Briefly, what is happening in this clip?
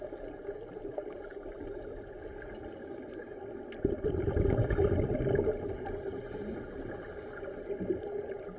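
Scuba diving heard underwater: a diver breathing through a regulator.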